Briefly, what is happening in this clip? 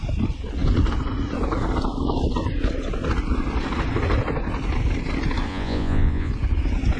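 Electric mountain bike riding down a rough enduro trail.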